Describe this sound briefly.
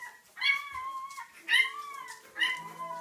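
Five-week-old Labrador puppies whining and yelping as they wrestle.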